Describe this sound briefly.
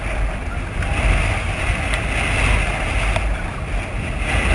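Water lapping and splashing around a kayak, with wind buffeting, heard muffled through a GoPro's waterproof housing.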